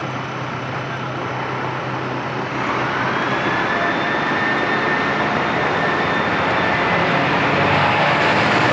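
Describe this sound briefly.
A city tram passing close by on a snowy street.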